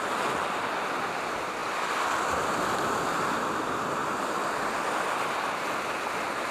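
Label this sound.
ocean waves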